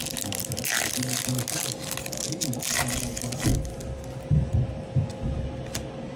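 Foil wrapper of a trading-card pack being torn open and crinkled, with two louder rips about a second and two and a half seconds in, then quieter handling of the cards.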